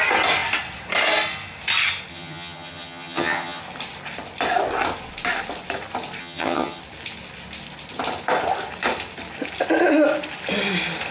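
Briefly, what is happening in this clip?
A slotted spatula stirring and scraping peas and masala around a kadhai in repeated strokes, over the steady sizzle of the masala frying down.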